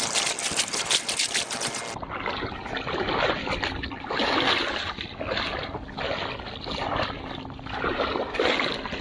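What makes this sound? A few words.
water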